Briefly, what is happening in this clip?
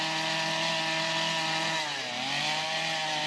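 Two-stroke chainsaw running hard as it cuts into a wooden stump.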